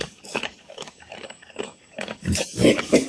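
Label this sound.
wild boar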